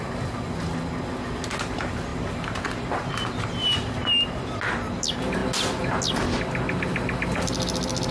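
Spoon and spatula scraping and tapping on a plastic ice cube tray while it is filled with garlic paste, then the lid clicked on. Mixed in are a few short high chirps about three and a half seconds in, and a quick rattle of ticks near the end as the freezer door is opened.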